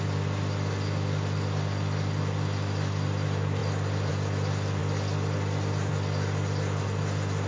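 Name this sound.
lathe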